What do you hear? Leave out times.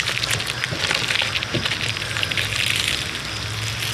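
Thin plastic backing membrane and rubber roof gasket being peeled by hand off the adhesive on an aluminium camper roof seam: irregular small crackles and crinkles as the glued film pulls away.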